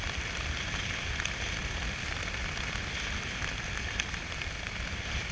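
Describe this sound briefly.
Steady wind buffeting the microphone of a skydiver's camera during a parachute descent: a constant low rumble with a hiss over it.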